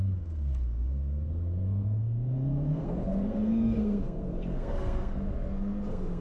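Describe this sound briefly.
Turbocharged VW EA111 1.6 eight-valve engine accelerating, heard from inside the cabin.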